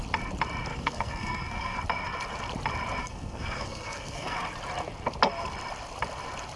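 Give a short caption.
Sailboat under way: wind buffeting the microphone and water rushing along the hull, a steady low rumble.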